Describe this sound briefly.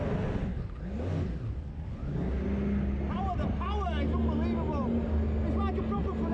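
Engine of a small Ferrari-styled speedboat running hard, its steady note dipping and rising again several times as the throttle is eased and opened, over a wash of water and wind.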